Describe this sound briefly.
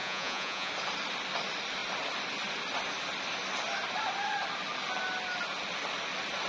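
Steady rain falling.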